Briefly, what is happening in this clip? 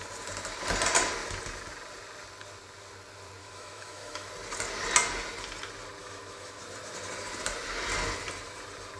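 Handheld electric mixer with dough hooks running steadily through stiff dough in a stainless steel bowl.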